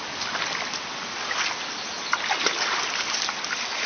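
Floodwater running steadily, with rustling and crackling of grass and cedar brush being pulled aside by hand, loudest just before the end.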